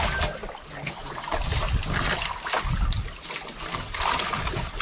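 Wind buffeting the microphone and sea water slapping and splashing against an outrigger boat's hull and floats, in uneven surges.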